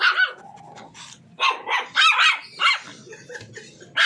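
Small puppy yapping: a run of short, high-pitched barks in quick bursts, with a gap of about a second between the first bark and the rest.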